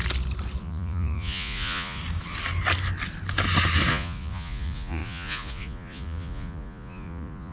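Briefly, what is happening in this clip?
Garden fork digging into wet sand.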